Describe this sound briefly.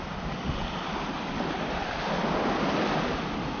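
Small waves breaking and washing up on a sandy shore.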